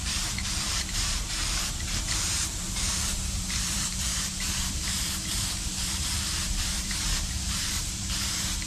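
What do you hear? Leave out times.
Aerosol spray-paint can hissing, in quick repeated bursts mixed with a few longer sprays, as paint goes onto a steel bulldozer equalizer bar.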